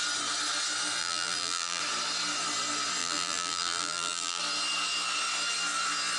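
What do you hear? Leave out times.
Small benchtop table saw running steadily at a constant pitch while a 3/4-inch-thick 1x12 board is fed through the blade.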